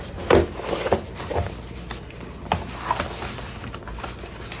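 Thick canvas apron being handled and spread out on a wooden tabletop: a sharp knock about half a second in, then soft rustling of the fabric and a few lighter knocks.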